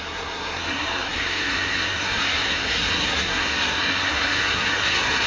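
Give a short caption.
Small motorcycle's engine running under way.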